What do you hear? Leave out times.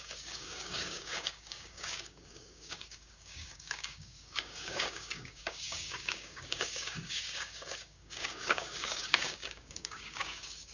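Paper pages, tags and cardstock inserts of a handmade junk journal rustling and crinkling as they are turned and handled, in irregular bursts of crackles and soft flaps.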